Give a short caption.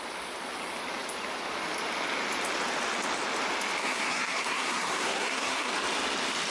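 Water spray from a garden hose spattering on a wooden fence and plastic buckets: a steady hiss of falling water.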